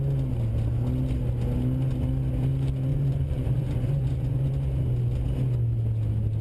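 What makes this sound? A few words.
car engine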